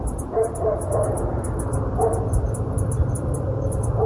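Dogs barking faintly in the distance: a handful of short barks, several in the first second or so, one just past two seconds and another near the end.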